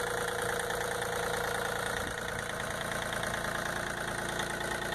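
A 2005 John Deere 3203 compact tractor's three-cylinder diesel engine idling steadily.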